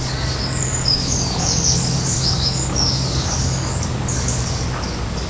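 Small songbirds chirping and twittering, with a steady low hum underneath that stops shortly before the end, and one short click near the end.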